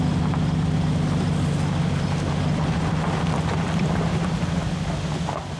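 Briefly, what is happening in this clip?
A pickup truck's door slams shut.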